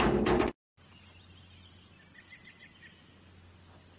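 A voice ends a word, then after a cut there is faint open-air ambience with a low steady hum, and a short run of faint bird chirps a little past halfway.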